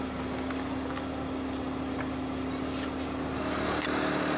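A steady low machine hum with light clicks of wooden chopsticks against a plastic tub as pickled ginger is picked out. Near the end the hum changes and grows a little louder, and there is one sharp click.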